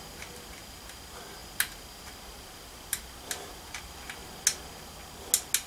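About eight faint, irregular sharp clicks and taps of small metal hardware and a tool on a ceiling fan-light fixture as it is held in place and screwed to its mount.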